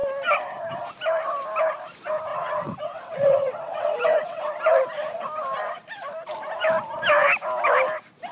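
A pack of beagles in full cry: several hounds baying and yelping at once in an overlapping, continuous chorus, the voice a pack gives while running a scent line.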